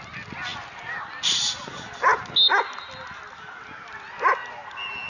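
A dog barking three times: two quick barks about two and a half seconds in and a third about two seconds later.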